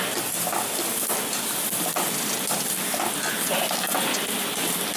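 Wooden spatula stirring diced carrot into softened, sautéing onions in a stainless steel pot: a steady light sizzle with scattered scrapes and taps of the spatula against the pan.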